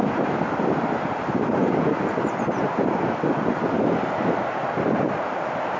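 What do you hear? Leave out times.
Boeing 747SP's four Pratt & Whitney JT9D turbofans at take-off power as the jet climbs out overhead: a loud jet roar with a sweeping, phasing quality and a whine that falls in pitch as it passes.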